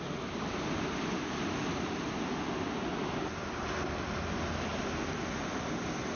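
Sea surf breaking and washing over shoreline rocks: a steady rush of foaming water.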